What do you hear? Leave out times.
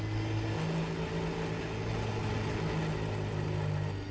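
Caterham 420R's four-cylinder engine heard from on board at low speed.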